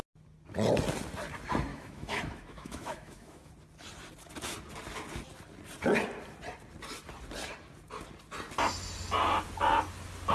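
A dog making short vocal sounds, then a run of short repeated calls, about two a second, near the end.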